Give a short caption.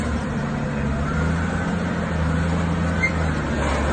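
Heavy wheel loader's diesel engine running steadily under load, a deep constant drone.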